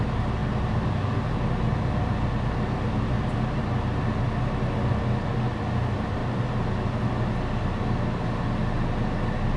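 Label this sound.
appliance motor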